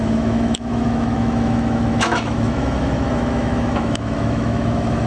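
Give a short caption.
Bobcat E35i mini excavator's diesel engine running steadily while the hydraulics work the boom, arm and bucket, with a whine that shifts in pitch as the controls are moved. Several sharp knocks come through in the first two-thirds.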